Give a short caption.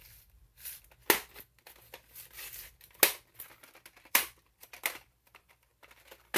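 A plastic VHS case and cassette being handled on a tile floor: a run of sharp clicks and knocks with rustling between them as the case is turned over and opened and the tape taken out.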